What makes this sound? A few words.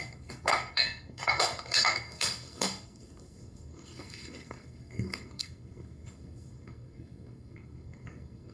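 peanut can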